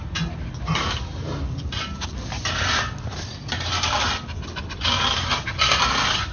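Miniature pinscher panting: short, hissy breaths coming in an irregular string.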